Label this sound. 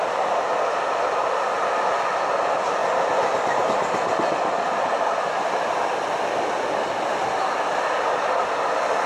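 freight train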